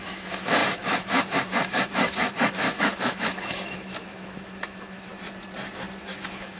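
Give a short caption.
Knife blade sawing back and forth through styrofoam to trim a cut-out slot.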